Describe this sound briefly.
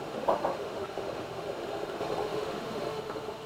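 Water boiling steadily in a stainless stockpot under a steamer basket of stinging nettles. A few short metal clinks come from the pot lid and tongs.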